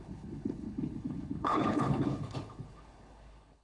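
A bowling ball rolling with a low rumble, then crashing into the pins about one and a half seconds in. The pins clatter for about a second and die away.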